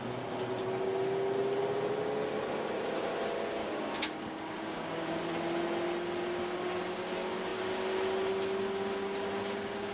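Ford Escort ZX2's four-cylinder engine heard from inside the cabin, accelerating on track. Its note climbs, drops with an upshift about two and a half seconds in, then climbs slowly again in the higher gear. A single sharp click sounds about three and a half seconds in.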